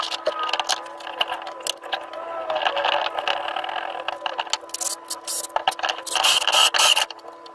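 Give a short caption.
Cordless drill driving screws into wood in several short bursts. Between them come clinks and scrapes of tools and hardware being handled.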